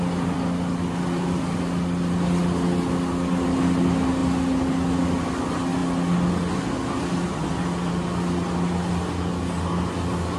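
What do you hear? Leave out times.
Autec 260 in-bay automatic car wash running its cycle.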